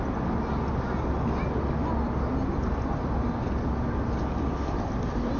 Речной вокзал, Барнаул, Алтайский край, Россия - River station
Barnaul river station on Ob river. Voices, ambience, announcements in Russian.
Altayskiy kray, Russia, June 2019